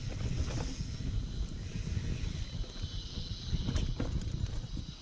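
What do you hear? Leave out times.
Carbon Niner Jet mountain bike ridden along a dirt singletrack: a steady low rumble of tyres and wind on the microphone, with scattered clicks and knocks as the bike rattles over roots and bumps.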